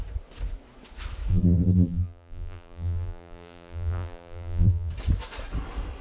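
Footsteps and handheld-camera handling noise: irregular low thumps about every half second, with a longer low rumble about two seconds in.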